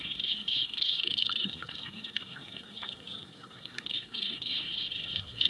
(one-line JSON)
{"title": "Maryhill Locks, Glasgow, UK - The Forth & Clyde Canal 004: Corixidae (water boatmen)", "date": "2020-07-02 18:27:00", "description": "Recorded with a pair of Aquarian Audio H2a hydrophones – socially distanced at 2m in stereo. Left & right channel hydrophones at varying depths under the canal jetty. Recorded with a Sound Devices MixPre-3", "latitude": "55.89", "longitude": "-4.30", "altitude": "36", "timezone": "Europe/London"}